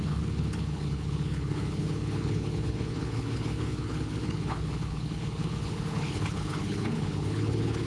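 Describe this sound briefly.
Off-road vehicle engines.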